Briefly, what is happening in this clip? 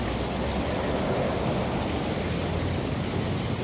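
Vaterra Suburban radio-controlled crawler truck driving slowly over dry leaf litter.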